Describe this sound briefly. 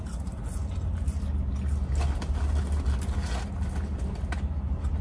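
Fries being eaten from a paper carton: faint rustling and small clicks of handling and chewing over a steady low rumble.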